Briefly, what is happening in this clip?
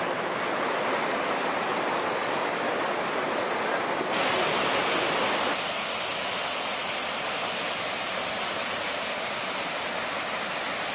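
A muddy flash-flood torrent rushing down a rocky wash: a steady, loud noise of churning water.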